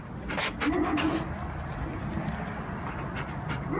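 A dog making short, low-pitched whining vocal sounds, one about a second in and another near the end.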